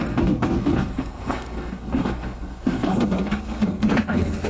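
A Bernese Mountain Dog playing with a plastic bucket: irregular knocks and clatters of the plastic, over a steady low rumble.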